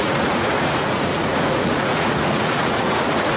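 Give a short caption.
Steady rush of choppy water and wind.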